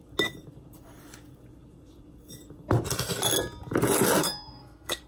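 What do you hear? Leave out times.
Glass mason jars and a metal sugar canister clinking and knocking together as they are handled on a counter.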